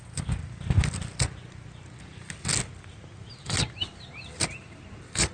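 A cast net being handled and untangled by hand: a series of short rustles and clicks, about eight of them spread irregularly over several seconds.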